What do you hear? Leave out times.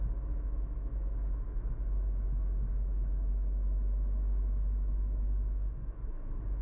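A car driving along a road: steady low road and engine rumble, with a faint engine hum that drifts a little in pitch.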